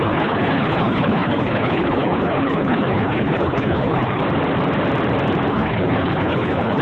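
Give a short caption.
Model aircraft's O.S. .46 glow engine running at steady high power, buried in heavy wind rush on a phone microphone carried aboard. It is a constant loud noise with a faint steady hum under it and no change in pitch.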